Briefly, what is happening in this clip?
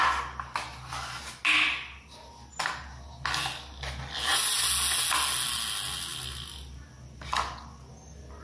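Hard plastic toy backhoe loader being handled and turned over: scattered clicks and knocks of plastic parts.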